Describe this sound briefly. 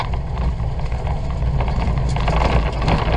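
Ford Fiesta 1.2's four-cylinder engine running hard under racing load, heard from inside the cabin, with frequent knocks and rattles as the car crosses the rough dirt track.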